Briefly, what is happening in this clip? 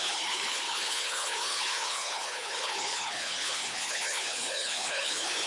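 Several 1/8-scale nitro RC buggies with two-stroke glow engines buzzing at high revs. Their overlapping whines keep rising and falling as the cars throttle up and brake around the track.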